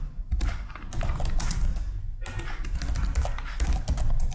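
Typing on a computer keyboard: quick runs of keystroke clicks.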